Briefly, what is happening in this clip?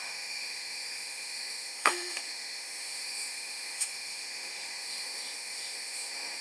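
Night insects chirping in a steady, high-pitched chorus, with a few sharp clicks.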